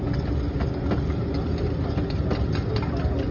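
A metal spoon clinks sharply and irregularly against a brass bowl as eggs are beaten, over a steady low rumble.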